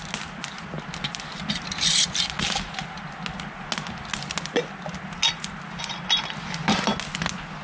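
Campfire crackling: wood popping and snapping at irregular moments, with a short hiss about one and a half seconds in.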